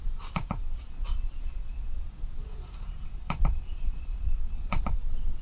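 A handful of sharp clicks, about seven, three of them in quick pairs, over a faint steady low hum.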